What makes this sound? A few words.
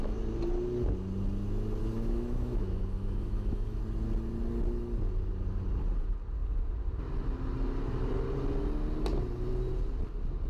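car engine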